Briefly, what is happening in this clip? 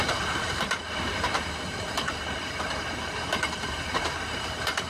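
Railroad motorcar (speeder) running along the track with a steady engine drone.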